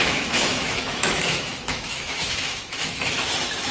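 Loose plastic Lego bricks clattering and clicking as several people's hands sift through a pile spread across a table, with a couple of sharper clicks a second or two in.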